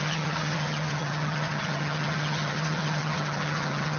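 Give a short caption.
A pigeon cooing over and over in short repeated calls.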